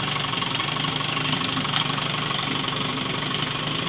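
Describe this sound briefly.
Johnson Sea-Horse 10 hp two-stroke outboard motor running steadily in a test tank, its propeller churning the water.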